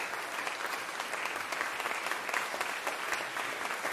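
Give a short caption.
Audience applauding steadily, a dense patter of many hands clapping.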